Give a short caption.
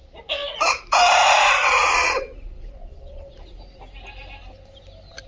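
Desi chickens.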